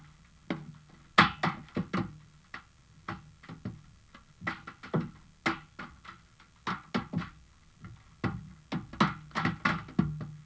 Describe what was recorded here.
Following misty drizzly morning recorded rain drops falling onto abandoned corrugated iron sheet under hedge (also light rain and eerie sound of plane passing). Tascam DR-05 with homemade contact microphone.